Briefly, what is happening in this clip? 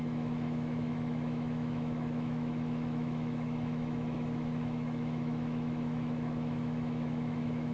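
Microwave oven running: a steady, low, even hum that does not change.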